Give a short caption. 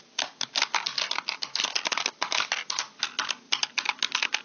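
Typing on a backlit Logitech keyboard.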